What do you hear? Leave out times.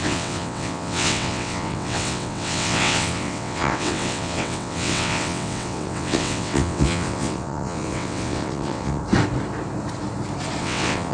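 Sudsy foam sponges squeezed and wrung by hand in laundry-liquid lather: repeated wet squelching and crackling of foam, stroke after stroke.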